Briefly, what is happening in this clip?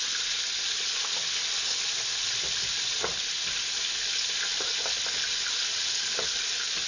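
Chicken pieces deep-frying in hot oil in a Dutch pot: a steady sizzle. Now and then a light click or scrape as metal tongs work chicken through a plastic tub of flour.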